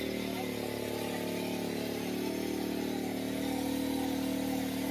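Single-cylinder four-stroke Bajaj Pulsar motorcycle engine, run on LPG, running steadily on a stand to power phone chargers; its pitch dips slightly early on and then holds.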